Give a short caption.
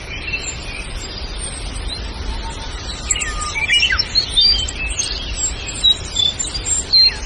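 Birds chirping in short calls and quick pitch glides scattered throughout, over a steady low hum.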